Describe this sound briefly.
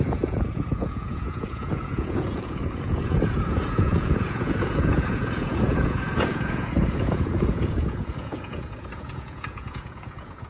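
Small motorcycle engine running as the bike rides up and slows to a stop.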